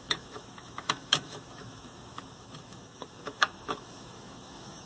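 Small, irregular plastic clicks and taps as wire-harness connectors are pushed onto the circuit boards inside a 1970s Sony Trinitron KV-1942R TV chassis. There are about eight, mostly in the first four seconds.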